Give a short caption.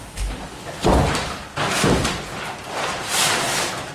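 Door on a stage set banging shut with a thud.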